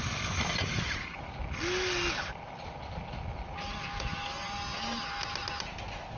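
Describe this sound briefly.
Small electric motors of a toy radio-controlled excavator whining in stretches as its arm, bucket and tracks move.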